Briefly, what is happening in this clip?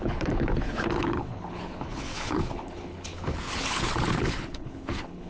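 Hard plastic lid being twisted and scraped shut on a planter's plastic seed tank.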